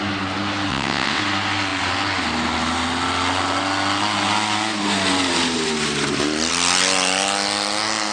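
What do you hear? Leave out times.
Fiat 126p's rear-mounted, air-cooled two-cylinder engine revving hard through a cone course. The engine note drops and climbs again several times as the driver lifts off and accelerates between the turns.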